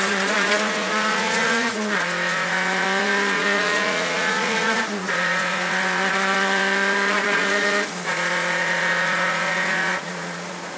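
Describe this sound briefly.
Rally car engine heard from inside the cockpit, accelerating hard through the gears.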